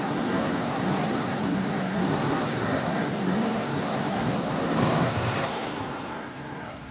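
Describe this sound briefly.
Vacuum cleaner running at full power with a steady hum and high whine.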